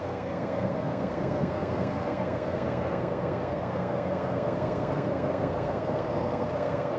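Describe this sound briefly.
Tractor-mounted rotary snowblower at work close by.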